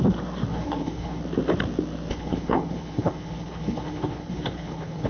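Classroom room sound: a steady electrical hum under scattered knocks and clicks from children shifting at their school desks, the sharpest knock nearly two and a half seconds in.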